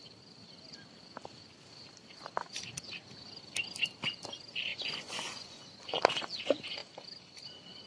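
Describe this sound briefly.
An insect chirring steadily at a high pitch.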